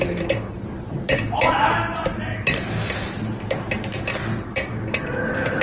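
Scattered small sharp clicks, irregular and a few a second, of a lock pick and tension wrench working the pins inside a Russwin Emhart lock cylinder.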